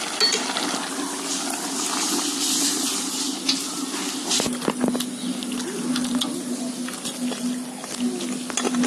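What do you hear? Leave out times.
A metal spatula stirring and scraping in a metal wok of simmering curry, with scattered clinks against the pan.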